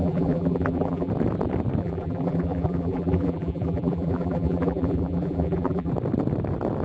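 Steady low rumbling wind noise on the phone's microphone, loud and even throughout.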